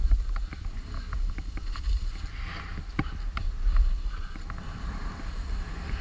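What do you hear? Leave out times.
Wind rumble buffeting an action camera's microphone during a fast powder descent, over the hiss of deep powder snow spraying under the rider, with a few faint ticks.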